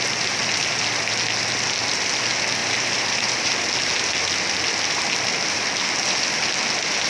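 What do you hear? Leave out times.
Heavy rain pouring down in a steady, unbroken hiss of drops.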